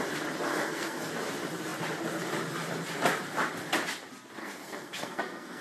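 Plastic baby push walker rolling fast across a hardwood floor, its wheels making a steady rumble. About three seconds in come a few sharp knocks and clatters, and then the rolling quietens.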